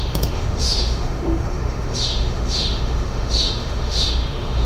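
A bird repeating a short, high chirp that slides downward, about one to two chirps a second, over a low, steady background rumble.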